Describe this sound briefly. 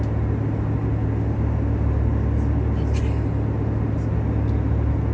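Airbus A320 cabin noise in flight.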